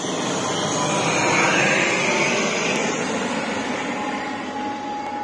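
Twin turboprop airliner passing low on its approach to land: a steady engine and propeller roar with a thin steady whine, loudest about one and a half seconds in and then slowly fading.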